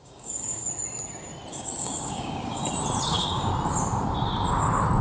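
Birds chirping in short, high, falling calls over a low rumble. The sound fades in from silence at the start, and the rumble grows louder toward the end.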